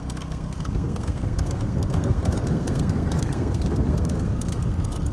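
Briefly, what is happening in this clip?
Hooves of racing horses clattering rapidly on an asphalt road as they pull light two-wheeled racing sulkies at speed.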